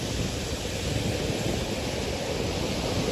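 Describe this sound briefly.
Ocean surf breaking on a beach.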